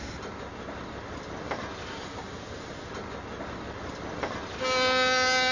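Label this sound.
locomotive horn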